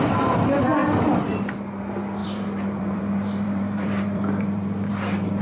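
A steady wash of outdoor noise with indistinct voices, which stops about one and a half seconds in. A quieter indoor stretch follows, holding a steady low hum and a few faint clicks.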